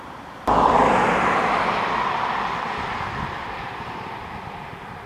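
A passing train's noise cuts in abruptly about half a second in, then fades steadily over the next few seconds as it draws away.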